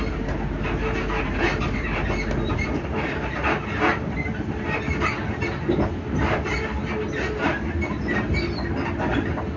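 Class 334 electric multiple unit heard from inside the carriage while running: a steady low rumble with irregular sharp knocks and clicks, about one a second, from the suspension and bogies.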